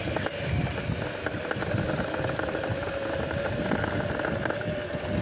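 Electric minibike motor running with a steady whine while riding over bumpy grass, over an uneven low rumble from the rough ground.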